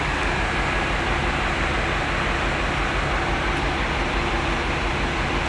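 Large diesel coach engine idling steadily, a constant low rumble with an even pulse.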